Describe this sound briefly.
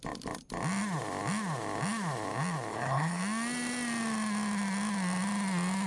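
Nitro RC car's small glow-fuel engine: a rapid run of clicks.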